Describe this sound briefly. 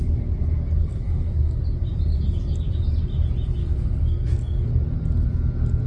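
Steady low background rumble.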